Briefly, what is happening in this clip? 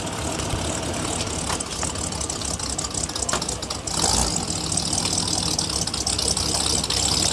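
Muscle car's V8 engine idling with a steady low rumble.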